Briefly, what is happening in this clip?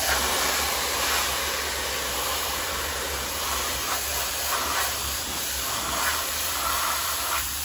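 Hot-water pressure washer jet hissing as it blasts dirt off an old Massey Ferguson 135 tractor, with a steady low hum underneath.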